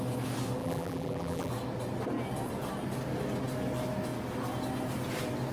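Steady machine hum with a few held tones, and a single short knock about one and a half seconds in.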